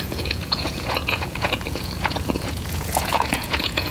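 A person chewing a mouthful of sausage, egg and cheese McGriddle close to the microphone, with irregular small mouth clicks and smacks.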